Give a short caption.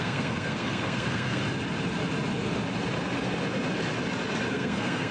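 Historic train hauled by an E656 electric locomotive, with vintage FS passenger coaches, rolling slowly past at close range: a steady rumble of wheels on rail.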